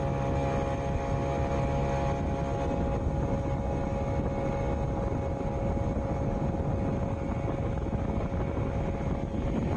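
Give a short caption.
75 hp Mariner outboard with a jet pump running steadily at speed, the jet throwing spray.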